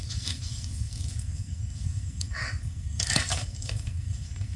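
Metal ladle scraping and knocking against charcoal as burning embers are scooped from the wood fire and laid on the lid of the dum biryani pot, in a few short scrapes and clinks.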